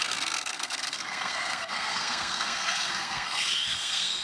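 Arrma Infraction 6S RC car's brushless electric drivetrain whining as the car accelerates away at full throttle, the whine rising in pitch about three and a half seconds in, over a steady rushing noise.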